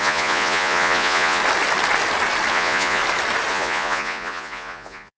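Audience applauding in a concert hall. The applause fades out near the end and then cuts off.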